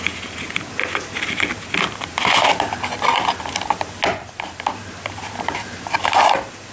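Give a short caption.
A black ceiling-lamp cover being handled and fitted over the wiring of its mounting base: a string of clicks, scrapes and rustles.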